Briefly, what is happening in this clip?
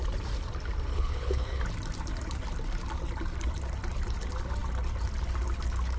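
Water trickling and pouring steadily.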